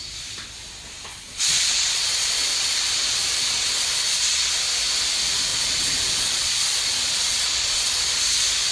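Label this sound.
spray gun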